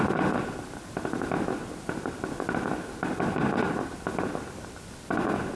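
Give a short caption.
Aerial firework shells bursting in quick, irregular succession.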